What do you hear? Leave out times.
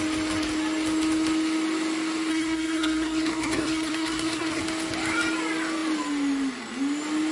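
SilverCrest blender motor running steadily while crushing ice cubes.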